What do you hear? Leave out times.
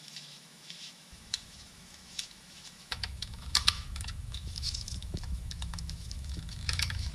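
Hands handling electrical wires and tape: scattered small clicks and rustles over a steady low hum.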